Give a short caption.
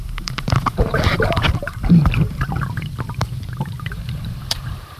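Underwater sound picked up by a submerged camera: a muffled low rumble of moving water with many scattered clicks and crackles, swelling louder a few times.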